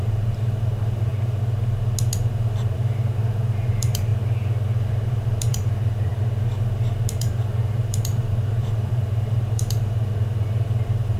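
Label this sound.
computer mouse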